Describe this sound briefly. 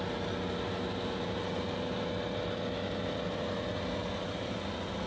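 Radio-controlled model trucks running: a steady engine-like drone with a motor whine.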